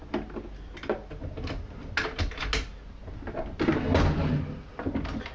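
Plastic and metal clicks and knocks as an airsoft support gun (an electric AEG) is handled and lifted off its box magazine, with one louder knock about four seconds in.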